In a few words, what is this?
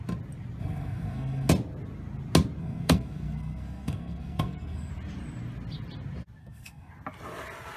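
trowel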